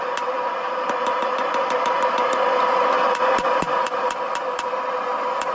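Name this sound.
forging hammer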